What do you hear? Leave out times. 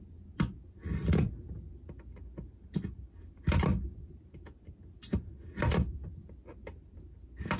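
X-Acto knife blade scoring and cutting a thin clear plastic bottle.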